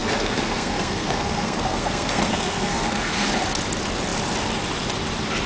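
Steady roadside ambience in stopped traffic: a low hum of idling vehicles under an even hiss.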